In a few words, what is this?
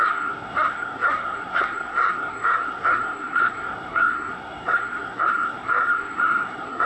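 animal call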